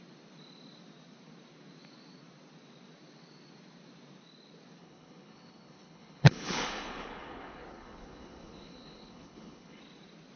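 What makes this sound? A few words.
rifle shot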